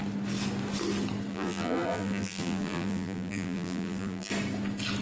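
Close-miked chewing, with wet mouth smacks and a few sharp clicks, then sips of beer from a glass mug about three and a half seconds in, over a steady low hum.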